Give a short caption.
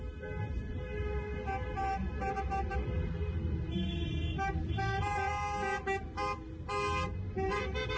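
Many car horns honking at once, in quick runs of short beeps and longer held blasts, over the steady low rumble of a slow-moving line of cars.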